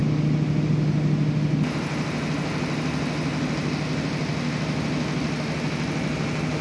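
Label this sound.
diesel generator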